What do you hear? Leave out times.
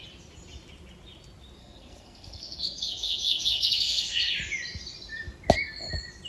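Songbirds singing in woodland.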